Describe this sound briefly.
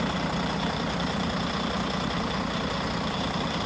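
Volvo D12 12.1-litre inline-six diesel engine of a 2005 Volvo VN semi truck idling steadily.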